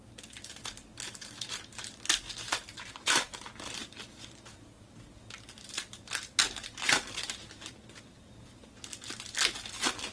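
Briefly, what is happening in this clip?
2019/20 Panini NBA Hoops card packs being torn open, their wrappers crinkling, and the cards handled.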